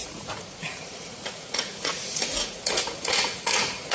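Metal tongs stirring noodles in a pan of soup, clicking and tapping against the pan: a string of irregular sharp clicks, sparse at first and then closer together and louder in the second half.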